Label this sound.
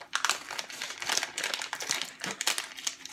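snack bag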